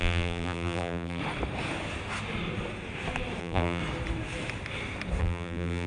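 Grappling wrestlers shifting and scuffling on foam gym mats over steady background room noise, with three short thumps, the loudest a little past the middle.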